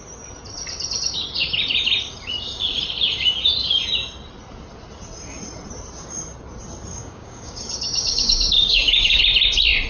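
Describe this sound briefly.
Songbird singing outdoors.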